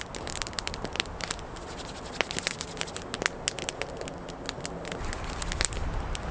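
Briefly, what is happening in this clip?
Wood campfire of split logs burning, crackling with many irregular sharp pops.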